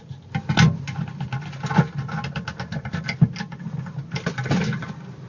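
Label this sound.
drill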